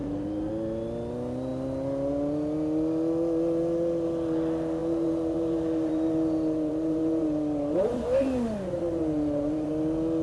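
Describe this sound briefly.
Kawasaki ZX-25R's 249 cc inline-four engine running under way with the throttle held fairly steady.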